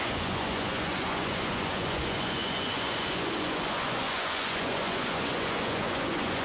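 F/A-18 Hornet jet engines running at high power on a carrier flight deck during catapult launches. The noise is loud and steady, with no breaks.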